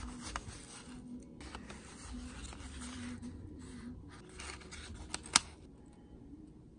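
Hands handling and unwrapping an old paper mailer and cardboard film box: paper rustling and rubbing in bursts, with one sharp click a little before five and a half seconds in.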